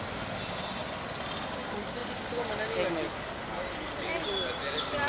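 Steady street traffic noise, with people's voices talking in the background from about halfway through.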